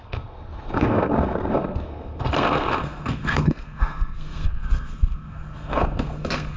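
Irregular sharp pops and clacks, typical of paintball markers firing during a game, with rough scraping and rustling between them.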